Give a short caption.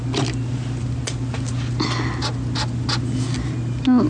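Scattered clicks and taps of felt-tip markers being handled: caps pulled off and snapped back on, and markers set down on a wooden table, over a steady low hum.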